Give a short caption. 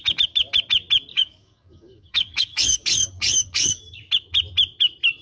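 Grey-cheeked bulbul (cucak jenggot) singing.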